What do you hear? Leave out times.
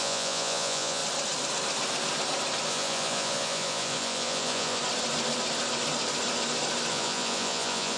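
Tissue roll production machinery running.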